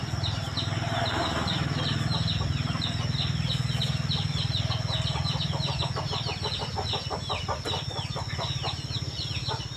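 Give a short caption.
Outdoor bird sounds: fast, repeated high chirps throughout and clucking fowl, over a steady high-pitched tone and a low hum.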